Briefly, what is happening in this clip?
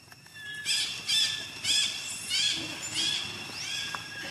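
A baby monkey crying.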